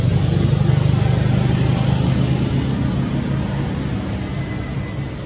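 A motor engine running steadily as a low hum that slowly fades away, with a steady thin high-pitched tone over it.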